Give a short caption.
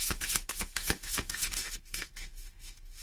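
A deck of matte-finish tarot cards being shuffled by hand.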